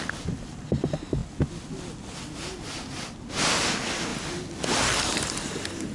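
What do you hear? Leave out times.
Close handling noise from ice-fishing tackle and clothing.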